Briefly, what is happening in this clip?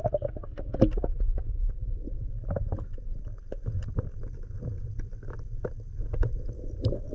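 Muffled sound of shallow sea water around a camera held just under the surface: a steady low rumble and sloshing, broken by scattered sharp clicks and knocks.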